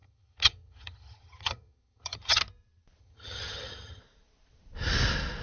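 A few sharp clicks, then a slow breath in and a longer, louder breath out.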